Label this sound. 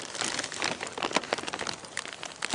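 plastic bag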